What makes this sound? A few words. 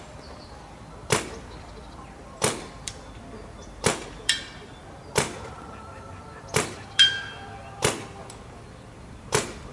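paintball marker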